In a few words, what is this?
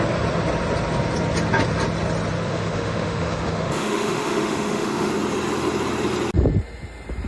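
bulldozer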